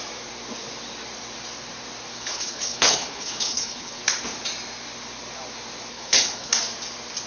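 A metal stall gate clanking in a string of irregular sharp knocks as a horse strikes and knocks at it, the loudest about three and six seconds in.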